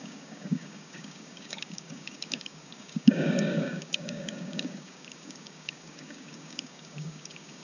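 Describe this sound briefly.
Underwater sound of a snorkeler breathing through a snorkel tube.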